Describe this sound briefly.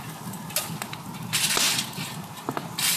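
Tin foil crinkling and rustling as it is spread and smoothed flat by hand, with a few sharp clicks and knocks in between.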